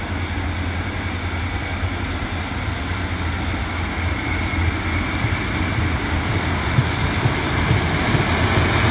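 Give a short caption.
A two-car Class 150 diesel multiple unit passing along a station platform: a steady diesel engine hum under rising wheel-on-rail noise.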